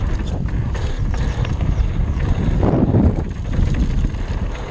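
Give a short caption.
Wind rushing over an action camera's microphone on a fast mountain bike descent, with tyres rolling over a dry dirt trail and the bike rattling over bumps.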